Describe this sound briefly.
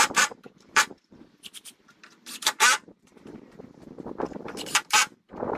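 A mallet knocking pallet-wood boards into a bench frame: a series of sharp, uneven wooden knocks, some closely spaced.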